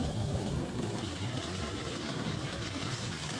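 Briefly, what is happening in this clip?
Motorcycle engine running at a steady riding speed, mixed with constant wind rush on the microphone.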